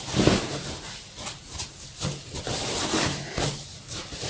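Printed fabric cushion cover rustling and brushing in irregular soft strokes as it is handled, its turned corners pushed through and the cloth smoothed flat.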